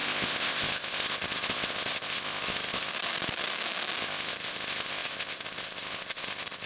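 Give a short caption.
Royal Hurricane cone ground fountain firework burning: a loud, steady hiss of spraying sparks with many sharp crackles throughout.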